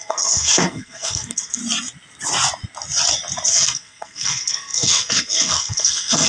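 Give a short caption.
Grated raw potato, onion and gram flour being mixed by hand in a steel bowl.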